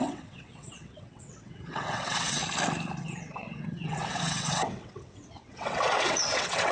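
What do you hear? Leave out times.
Pond water splashing and sloshing as a person wading in the shallows pulls up clumps of algae and weeds by hand and flings them aside, in several bouts with quieter pauses between. Faint short high chirps in the quieter stretches.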